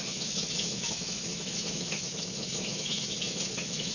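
Steady hiss of running water, with a low hum underneath.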